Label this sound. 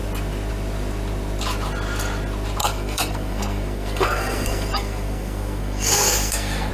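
breathing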